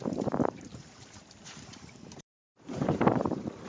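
Wind buffeting the microphone, then the sound cuts out briefly and returns as a small boat running over choppy water, with wind noise and water rushing along the hull.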